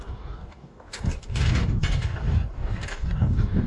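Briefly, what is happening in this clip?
Footsteps crunching on frozen manure and straw bedding, irregular crackles and scuffs with a low rumble underneath.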